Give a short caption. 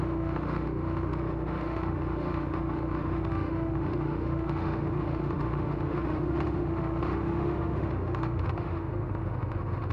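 A motor vehicle running steadily: a continuous low rumble under an unchanging hum.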